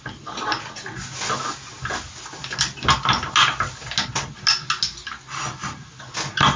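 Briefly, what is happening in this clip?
Hand-cranked metal meat grinder crushing walnuts: irregular cracking and clicking as the nuts are forced through.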